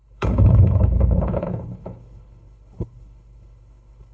Heavy Door Squeaking
creak, door, heavy, hinge, open, squeak, squeaky, wood, wooden